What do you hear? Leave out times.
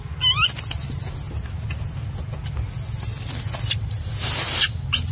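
Baby macaque crying.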